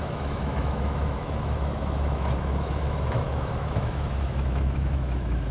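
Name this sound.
dump truck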